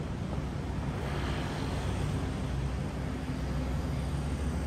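City road traffic: a steady low rumble of engines, with a hiss of tyres swelling up about one and a half seconds in as a vehicle passes.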